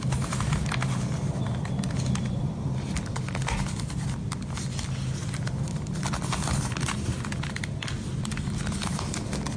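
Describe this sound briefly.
A plastic Rubik's Cube being twisted by hand, its layers turning in quick succession with a string of soft clicks and clacks.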